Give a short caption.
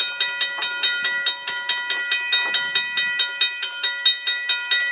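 Horn of a VIA Rail GE P42DC passenger locomotive sounding the long-long-short-long grade-crossing signal as the train approaches, after a faint distant blast early on. The final long blast drops in pitch as the locomotive passes close by. Under it, a level-crossing signal bell dings steadily and rhythmically.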